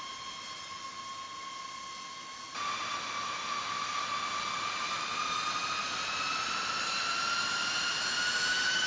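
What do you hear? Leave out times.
Jet engines of a taxiing B-52H Stratofortress, eight Pratt & Whitney TF33 turbofans, giving a loud, steady high whine with several tones.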